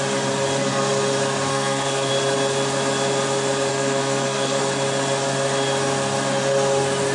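Tormach PCNC 770 CNC mill running, its spindle whining at a steady pitch as it mills a carbon fiber plate. A faint rising and falling whine comes near the end as the machine's axes move.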